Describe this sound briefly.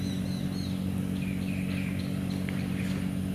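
A small engine running steadily at an even speed, a low hum that does not change.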